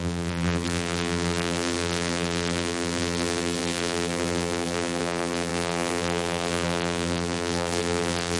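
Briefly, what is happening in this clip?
Ocean surf breaking and washing up the sand, its hiss swelling and fading as each wave comes in, over a heavy low rumble of wind buffeting the microphone.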